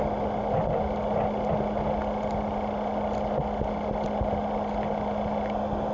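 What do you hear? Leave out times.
Steady rushing of water in an artificial stream, with a constant low hum and scattered soft knocks throughout.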